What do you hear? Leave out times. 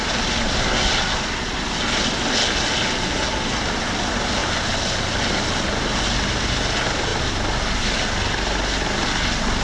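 Airbus Helicopters AS365/565 Dauphin twin-turbine helicopter hovering low: a steady, loud mix of turbine whine and main-rotor and Fenestron tail-rotor noise.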